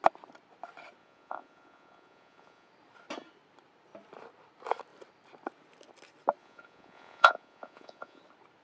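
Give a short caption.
Irregular clicks, taps and knocks of objects being handled.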